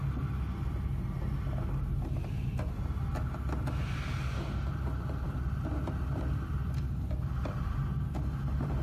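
Hand screwdriver turning small screws out of a projector's circuit board: scattered light clicks and a short scrape about three and a half seconds in, over a steady low hum.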